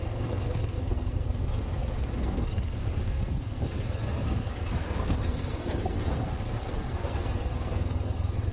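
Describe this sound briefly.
Motorcycle engine running steadily under way, with road and wind noise, heard from the rider's seat.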